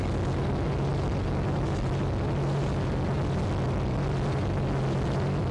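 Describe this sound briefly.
Loud, steady engine drone and rushing noise of a moving vehicle, a low hum under a wide hiss, starting abruptly at the outset.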